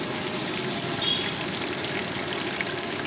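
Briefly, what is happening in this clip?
Masala-coated chicken pieces deep-frying in a kadai of hot oil: a steady sizzle with scattered crackles.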